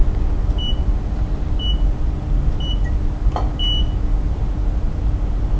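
Godox AD300Pro studio flash beeping four short high beeps about a second apart as its output is stepped down, with a faint click about three seconds in.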